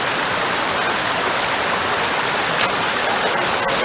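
Shallow stream rushing over stones in a small riffle, a steady, even rush of running water.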